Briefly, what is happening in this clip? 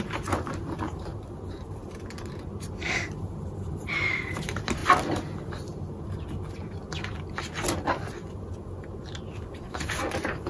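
Pages of a ring-bound photobook being turned by hand.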